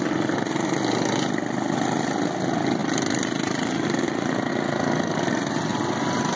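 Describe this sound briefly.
Several racing lawn mowers with factory-stock single-cylinder engines, governed to 3650 rpm, running together around a track; a steady, dense engine sound with no break.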